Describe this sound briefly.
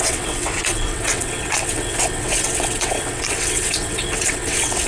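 A person chewing and biting a meal of curry and rice eaten by hand, close to the microphone.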